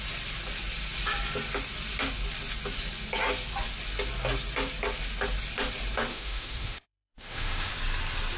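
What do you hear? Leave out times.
Chopped onions sizzling steadily in hot oil in a steel kadai, stirred with a slotted steel spatula that clicks and scrapes against the pan.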